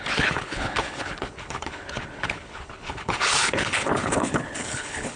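Sandpaper sheets being handled and set onto a cabinet shelf: paper rustling with light taps and knocks, the loudest rustle about three and a half seconds in.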